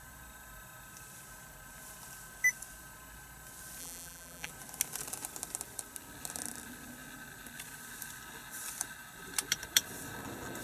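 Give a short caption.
Honda Jade dashboard controls being operated.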